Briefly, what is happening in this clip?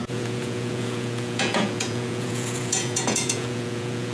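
A hide of chap leather being handled, flopped and slid across a cutting table, with rustling and clattering over a steady low hum.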